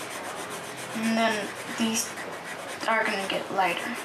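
Colored pencil rubbing faintly on paper as a drawing is coloured in. Short bits of a voice come in about a second in and again near the end.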